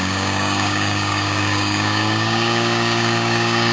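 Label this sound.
fire pump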